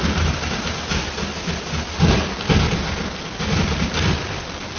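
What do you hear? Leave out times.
Hand drywall saw sawing through drywall in short, irregular strokes, angled downward to find the top edge of an electrical box buried behind the sheetrock.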